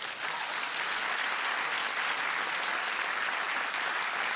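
Audience applauding, the clapping swelling up within the first half second and then holding steady.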